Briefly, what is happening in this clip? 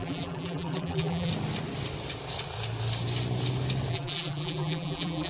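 Impact sprinkler spraying water.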